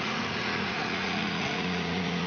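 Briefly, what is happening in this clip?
Pro stock pulling tractor's turbocharged diesel engine running flat out under load as it drags the weight sled, a loud steady drone.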